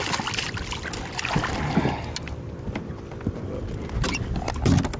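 Water splashing and dripping as a hooked fish thrashes at the surface and is lifted aboard in a landing net, easing off about halfway through. A few light knocks near the end.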